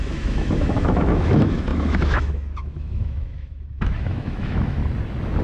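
Wind buffeting a helmet-mounted camera's microphone as a mountain bike rolls down a wooden drop-in ramp and takes off. It goes briefly quieter in the air, then a sudden thump about three and a half seconds in as the bike lands on the inflatable airbag.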